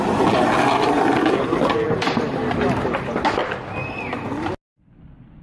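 Chatter of onlookers mixed with sharp skateboard clacks on concrete. The sound cuts out abruptly about four and a half seconds in, and a much quieter outdoor ambience follows.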